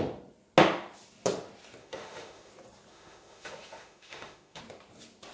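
A metal flour shaker shaken in a few quick strokes over bread dough, then a sharp knock about half a second in as it is put down, followed by soft thumps and rustling of a dough mat being lifted and folded over the dough.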